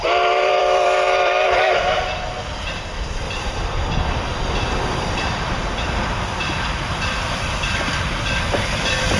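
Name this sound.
steam train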